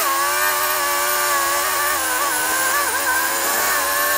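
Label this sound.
chainsaw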